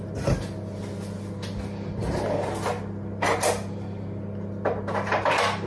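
Knocks and clatter of kitchen drawers and cupboards being opened and shut: one knock about half a second in, a pair past the middle, and a run of knocks and rattles near the end, over a steady low hum.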